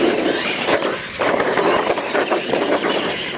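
Electric radio-controlled monster trucks (Tamiya Clod Buster-based) racing on a dirt track, their motors and gears whining as they accelerate and the tyres scrabbling over the dirt.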